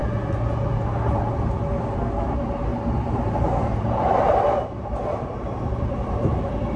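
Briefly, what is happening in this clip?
Interior running sound of a JR East E233 series 0 electric train, heard from the motor car: a steady motor hum over wheel-on-rail rumble.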